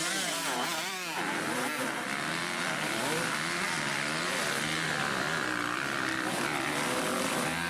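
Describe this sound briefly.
Several enduro dirtbike engines revving hard and unevenly, their pitch repeatedly rising and falling as the bikes struggle to climb through deep mud.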